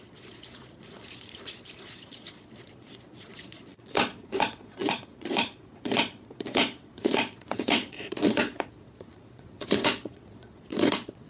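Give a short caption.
Chef's knife slicing onion and perilla leaves on a cutting board.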